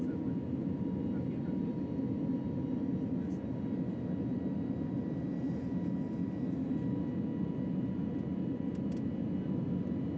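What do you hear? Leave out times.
Airbus A321neo's engines and rushing air, heard inside the passenger cabin during the climb after takeoff: a steady low rumble with a thin steady whine above it.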